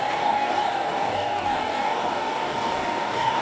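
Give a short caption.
Bridgeport EZ Trak vertical mill's spindle head running with a steady whine whose pitch rises slowly as the spindle speed handwheel is turned toward faster speeds.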